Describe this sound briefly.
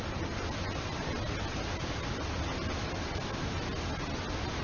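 IHI XF9-1 afterburning turbofan running at maximum thrust in full afterburner on a test stand, a steady, unbroken rush of jet noise with its weight in the low end.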